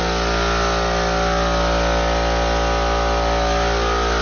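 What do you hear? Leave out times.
A motor running steadily, a constant machine drone with a fixed pitch that neither rises nor falls.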